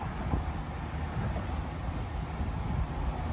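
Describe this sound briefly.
Steady road and wind noise from a car driving at speed, mostly a low rumble.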